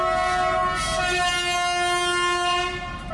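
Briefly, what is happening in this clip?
Locomotive air horn blowing in long blasts.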